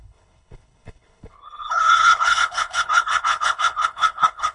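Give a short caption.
Domestic brown hen cackling.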